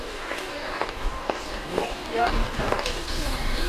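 Footsteps on a cobblestone street, a short click about every half second, over a low steady rumble, with faint voices of people nearby in the second half.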